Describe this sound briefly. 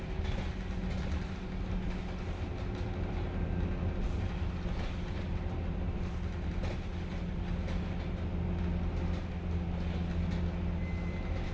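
Scania K230UB city bus heard from inside the cabin, driving at low speed.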